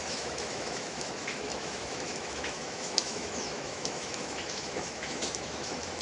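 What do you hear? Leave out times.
Steady rain falling on garden foliage and ground, with scattered sharp ticks of single drops.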